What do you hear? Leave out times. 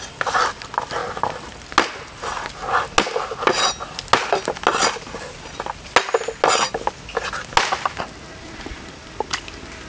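A large knife chopping on a wooden board, cutting ginger and garlic.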